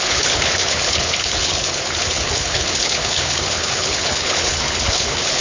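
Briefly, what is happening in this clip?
Steady rain falling on a street and a parked car, an even continuous hiss.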